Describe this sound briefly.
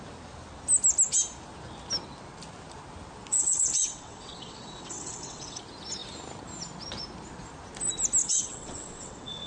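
Songbirds singing.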